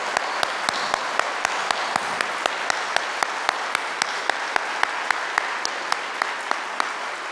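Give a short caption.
Audience applauding.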